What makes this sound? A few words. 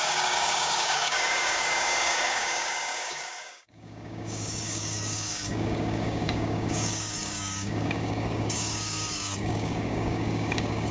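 disc sander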